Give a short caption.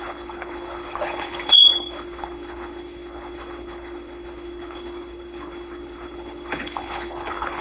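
A sponge scrubbing metal Mayo scissors under soapy water in a plastic basin: soft swishing and sloshing with small clicks of the steel, over a steady low hum.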